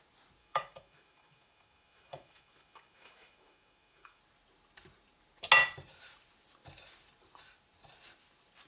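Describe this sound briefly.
Scattered light clicks and taps of a fork and food against porcelain plates while zucchini slices are coated in egg and breadcrumbs.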